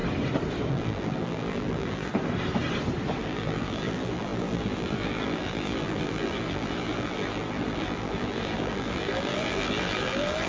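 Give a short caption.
Passenger carriage of a steam-hauled heritage train heard from on board while running: a steady rumble of wheels on track, with occasional clicks over rail joints.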